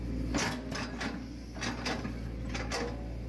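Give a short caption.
Hitachi Zaxis 110 excavator's diesel engine running steadily.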